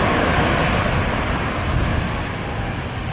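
Jet airliner engines, a steady rush of noise slowly fading, with a faint high whine falling slightly in pitch in the second half.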